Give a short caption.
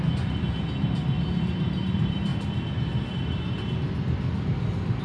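Steady outdoor city ambience: a low, continuous rumble of road traffic.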